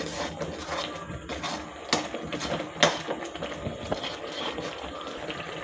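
Metal spatula scraping and clinking against a steel kadhai while spices are stirred into a frying tomato-onion masala, over a light sizzle of the oil. Two sharper clinks come about one and a half and two and a half seconds in.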